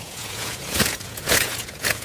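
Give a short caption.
Dry plant stalks and fallen leaves rustling and crackling as they are pulled and handled by hand, in quick irregular crackles.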